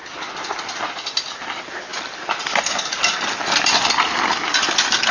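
Bicycle clicking and rattling as it rolls over a rough dirt trail, the clatter of chain and parts growing steadily louder over several seconds. A short exclamation comes at the very end.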